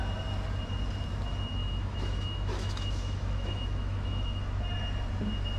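Steady low machine hum with a constant thin high-pitched whine over it. A brief sharper sound cuts in about two and a half seconds in.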